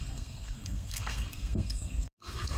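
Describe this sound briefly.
Knife chopping catfish on a wooden chopping board, a run of sharp knocks.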